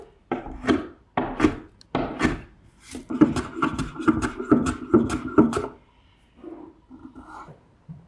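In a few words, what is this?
hand plane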